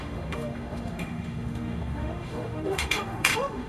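Spoon and fork clinking and scraping on a china plate, a few sharp clinks spread out with the loudest about three and a half seconds in, over faint background voices.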